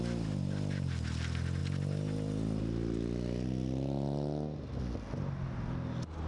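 Nissan 240SX engine pulling away from a standstill on a freshly installed clutch. A short blip of revs is followed by a steady climb in revs as the car accelerates off, which drops away about four seconds in. Near the end the engine drones steadily.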